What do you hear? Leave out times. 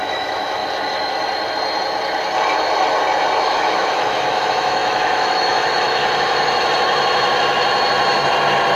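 DCC sound decoder in a model Class 22 diesel-hydraulic locomotive playing its diesel engine running under power, with a thin, steady, high turbo whistle over it, through the model's small speaker.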